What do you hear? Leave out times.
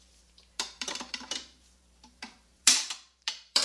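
Screwdriver working a steel snap ring out of its groove in a GM 4T65-E transmission case: bursts of small metallic clicks and ticks, broken by several short, harsh metal-on-metal scrapes.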